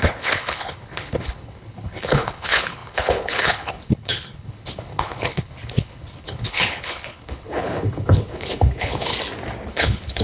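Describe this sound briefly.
Glossy slime being handled: sticky, irregular crackling and squelching clicks as it is pulled, folded and squeezed by hand.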